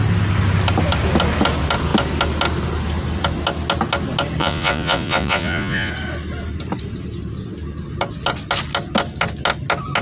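Hammer tapping nails in three runs of quick, sharp taps, about four or five a second, as raised acrylic letters are fixed in place.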